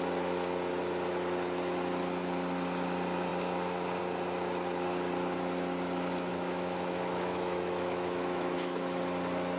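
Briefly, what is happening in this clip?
Homemade wire-stripping machine running: its electric motor and worm-gear reducer hum steadily with several steady tones while a thick 500 MCM cable is pulled through the cutting wheel.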